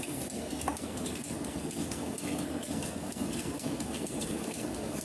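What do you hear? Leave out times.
Metal planer running steadily, its tool taking a cut along a flame-cut steel plate, with steel chips clinking as they drop away onto the machine table.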